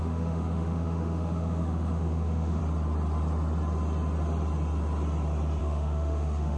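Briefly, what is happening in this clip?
Heavy diesel dump truck engines running with a steady low drone.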